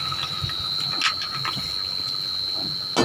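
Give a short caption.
A pappadam deep-frying in hot oil in an aluminium kadai.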